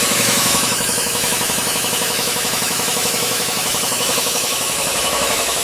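Piston air compressor running steadily, with a fast, even pulsing chug.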